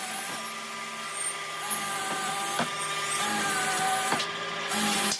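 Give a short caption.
Electric power tools running while cutting or working wood, a steady motor whine over a hissing noise.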